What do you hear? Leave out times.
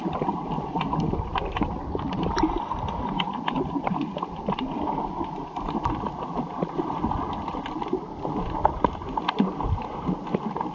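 Muffled water sloshing and gurgling around a swimming snorkeller, with scattered small clicks.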